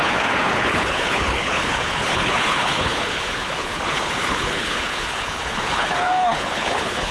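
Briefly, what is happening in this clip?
Sea surf washing and breaking over rocks, with wind buffeting the microphone.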